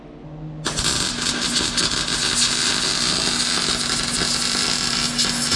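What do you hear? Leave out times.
MIG welding new sheet steel into a 1958 VW Beetle's floor pan.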